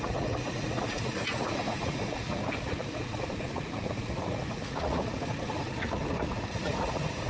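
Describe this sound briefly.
Small clicks and rustles of thin wires and plastic front-panel connectors being handled and pushed onto a PC motherboard's pin header, over a steady background hum and hiss.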